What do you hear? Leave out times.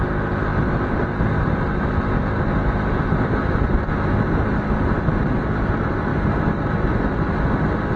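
Motorcycle engine running at a steady cruising speed with continuous road noise, picked up by a helmet-mounted camera.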